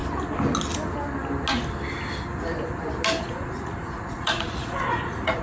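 A metal spoon clinking against a plate as food is scooped, several sharp clicks about a second apart.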